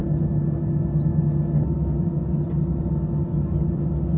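Steady low hum inside the cabin of an Airbus A320 sitting at the gate. A faint high tone fades out about two seconds in, and another faint tone comes in near the end.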